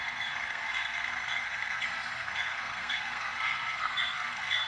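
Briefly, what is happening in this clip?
HO scale Atlas U33B model diesel locomotives running past. Their ESU sound decoders play a GE diesel engine sound through small onboard speakers, thin and without bass, mixed with mechanical running noise, and it grows steadily louder as they approach.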